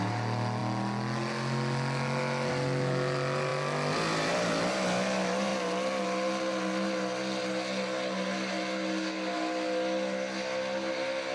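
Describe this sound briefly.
Pickup truck engine at full throttle pulling a weight-transfer sled.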